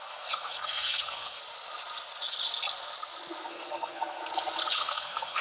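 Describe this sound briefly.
Chicken wings sizzling on a hot pellet grill's grates as metal tongs turn them, with short scrapes and clicks of the tongs on the grate.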